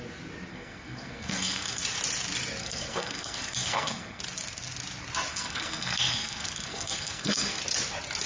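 A dog's claws clicking and tapping on a hard, smooth floor as it steps and paws about, a scatter of irregular sharp taps starting about a second in.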